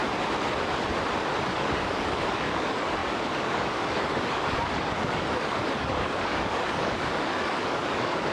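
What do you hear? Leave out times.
Taughannock Falls in flash flood, its water falling and crashing into the plunge pool with a loud, steady rush.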